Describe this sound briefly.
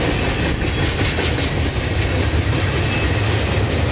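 Freight train cars rolling past close by: a steady rumble of steel wheels on rail with clicks at the rail joints.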